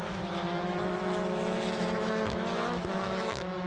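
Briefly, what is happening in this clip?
Several racing touring cars' engines at full throttle passing on the straight, their notes climbing and dropping as they change gear.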